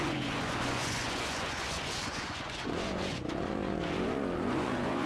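Motocross bike engines running hard, a dense engine noise at first. From about three seconds in, one engine stands out, its pitch rising and falling as the throttle opens and closes.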